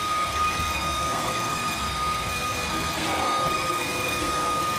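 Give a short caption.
Stick vacuum cleaner running with a steady high whine over a rush of airflow.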